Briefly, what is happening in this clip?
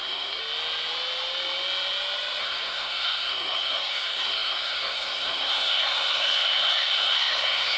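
A power drill spins up a bicycle wheel gyroscope, making a whine that rises steadily in pitch and grows louder as the wheel gains speed.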